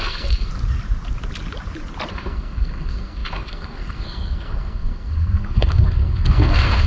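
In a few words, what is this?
waves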